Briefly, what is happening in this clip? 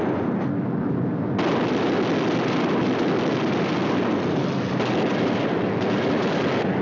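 Loud, continuous din of B-17 Flying Fortress engines in air combat.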